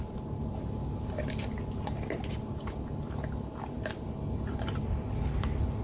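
Golden retriever chewing on a raw veal neck bone: irregular wet crunches and cracks of teeth on meat and bone, with one sharp, loud crack about two seconds in.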